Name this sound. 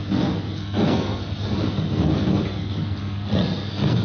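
exercise movements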